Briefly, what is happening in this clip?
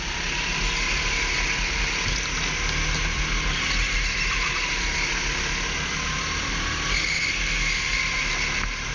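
Racing kart engine heard on board at full race pace.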